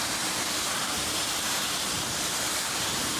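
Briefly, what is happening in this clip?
A high-pressure car-wash wand sprays water against a car's bodywork, making a steady hiss that swells and eases slightly as the spray moves. A faint steady hum sits underneath.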